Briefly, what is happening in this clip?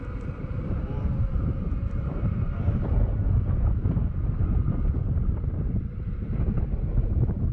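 Wind rumbling over the microphone on a moving bicycle, with the steady whine of a Bafang BBS02 750 W mid-drive motor running at pedal assist level three.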